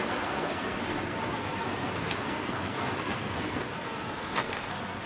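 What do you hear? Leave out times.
Battered whole chickens deep-frying in a large cauldron of hot oil: a steady, dense sizzle and bubbling.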